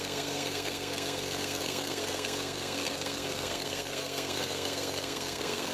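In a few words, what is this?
motorcycle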